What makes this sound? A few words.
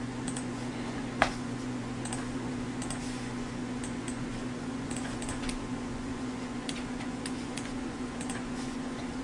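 mouse and keyboard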